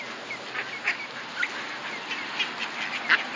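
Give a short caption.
A flock of mallard ducks calling in short, scattered quacks.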